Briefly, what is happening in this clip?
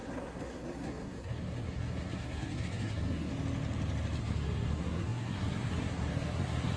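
Small diesel tractor engines running steadily while towing trolleys.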